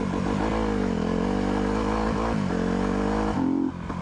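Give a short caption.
Honda CRF250R four-stroke single-cylinder dirt bike engine running with its revs surging and sagging unevenly as it cuts out.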